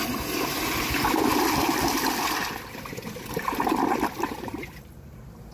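Kohler Elliston Revolution 360 toilet flushing with the handle held down: a rush of water into the bowl for about three seconds, then a second, louder surge about four seconds in that dies away a second later.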